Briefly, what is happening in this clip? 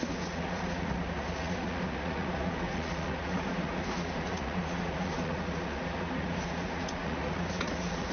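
An engine running at a steady speed, a constant low hum, with a few light knocks and rustles over it.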